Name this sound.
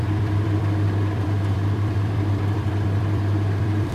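hum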